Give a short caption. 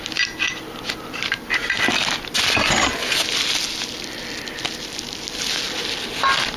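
Hands rummaging in a cardboard box, crumpling packing paper and shifting cardboard flaps in irregular bursts of rustling, with a few light clinks.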